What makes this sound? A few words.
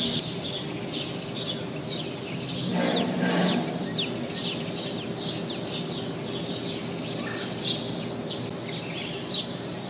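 refrigeration unit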